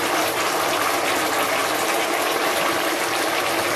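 Thick onion-tomato gravy bubbling steadily in a pan as it is stirred with a wooden spoon; the bubbling shows it is starting to fry (bhunai) in its oil.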